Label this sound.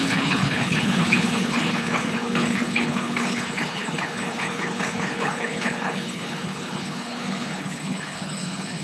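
RC boat motor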